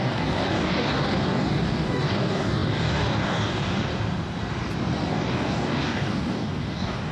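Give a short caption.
Jet engines of a FedEx twin-engine jet spooling up to takeoff power.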